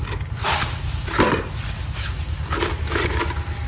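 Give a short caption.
Old concrete-crusted mixer wheels being moved about on a concrete floor.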